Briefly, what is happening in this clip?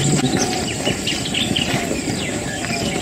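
Outdoor scrubland ambience: birds giving short repeated chirps over a steady high insect buzz.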